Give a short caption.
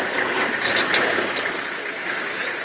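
African elephants tearing up grass with their trunks: irregular clusters of short, crisp ripping and crunching sounds over a steady background hiss.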